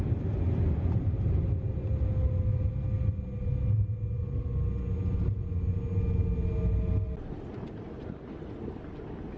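Jet airliner landing rollout heard from inside the cabin: a loud, steady rumble of the wheels and engines, with a faint tone slowly falling in pitch as the plane slows. About three-quarters of the way in it cuts off sharply to a quieter, steady rumble.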